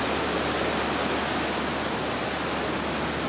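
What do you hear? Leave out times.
Pacific surf breaking and washing over rocks in a narrow rocky inlet.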